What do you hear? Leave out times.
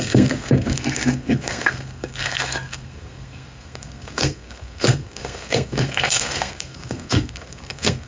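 Clear glitter slime studded with small beads being stretched, pressed and squeezed by hand: sticky crackling and popping in three spells, with quiet pauses between them.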